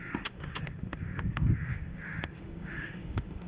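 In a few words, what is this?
crow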